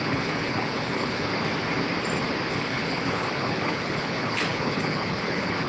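Steady background hiss of room noise while the group sits still holding the breath, with a single sharp click about four and a half seconds in.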